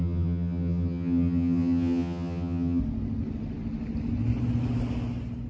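A motor engine running steadily with a low hum, swelling a little about three-quarters of the way through and easing off near the end.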